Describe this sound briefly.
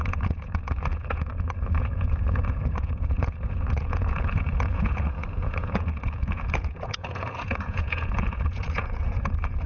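Mountain bike rattling and jolting over a rough dirt singletrack, heard from a handlebar-mounted camera: a continuous jumble of small knocks and clatter over a heavy low rumble of wind buffeting the microphone.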